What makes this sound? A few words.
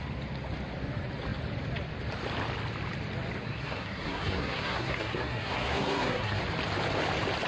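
waves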